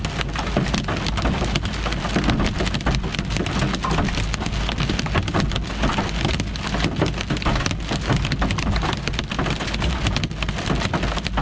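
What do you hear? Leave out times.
Heavy rain and hail drumming on a car's roof and windshield, heard from inside the cabin: a steady, dense pelting of many small sharp impacts that never lets up.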